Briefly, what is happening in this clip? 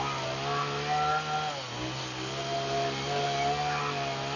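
Gas chainsaw running at high revs while cutting into a western red cedar post.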